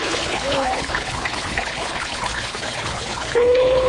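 Steady trickle of water running at a swimming pool. Near the end a person's voice holds one long note.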